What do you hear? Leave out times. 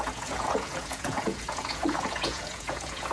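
Battered sandwiches deep-frying in a pan of hot oil, sizzling and crackling steadily, with scattered sharp clicks from metal tongs lifting them out.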